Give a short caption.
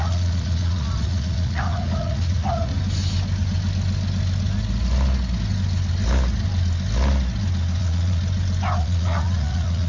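Rock-crawling buggy's engine running at a low idle under crawling load, with repeated throttle blips as it climbs a rock face.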